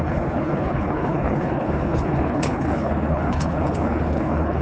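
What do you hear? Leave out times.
Steady rushing cabin noise of an aeroplane in flight, heard from a window seat.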